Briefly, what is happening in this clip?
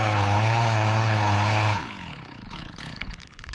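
Chainsaw sawing through a large tree trunk in a felling cut, its engine pitch rising and dipping under load.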